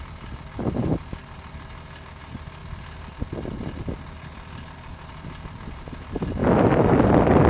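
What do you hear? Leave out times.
Volvo A25C articulated dump truck's diesel engine idling steadily as its dump body is lowered.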